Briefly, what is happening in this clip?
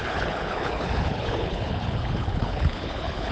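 Wind buffeting the microphone over choppy lake water lapping and splashing.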